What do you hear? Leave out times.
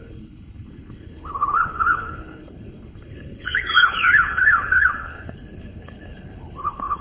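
Several birds calling and singing with short repeated chirps and trills, over a steady high hiss.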